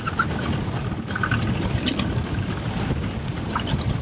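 Small boat under way at low speed: the low running of its Mercury 90 outboard under wind buffeting the microphone and water lapping against the hull.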